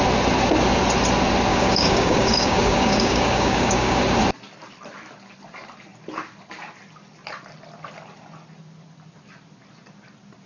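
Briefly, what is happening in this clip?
A steady mechanical room hum with scattered sharp clicks and taps.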